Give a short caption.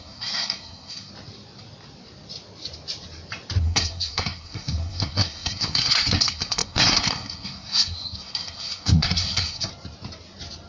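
Scattered thumps, taps and scuffs of feet on a football and on a concrete floor.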